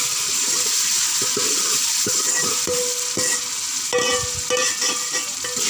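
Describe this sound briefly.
Onion-tomato masala sizzling in hot ghee in a metal pot while a metal spoon stirs and scrapes through it, the frying (bhuna) stage of the curry base. Repeated spoon clinks against the pot set it ringing briefly.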